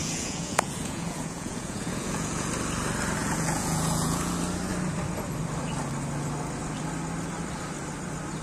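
Muddy floodwater of a swollen stream rushing past in a steady noise, with a low hum underneath and one sharp click about half a second in.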